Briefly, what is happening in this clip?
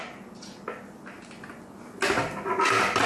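Hard plastic parts of a humidifier water tank being handled and twisted together.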